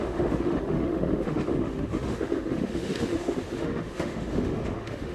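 Yamaha YZ125X two-stroke dirt bike engine running under way, buried in wind noise on the camera microphone, with scattered knocks and rattles from the bike over rough ground.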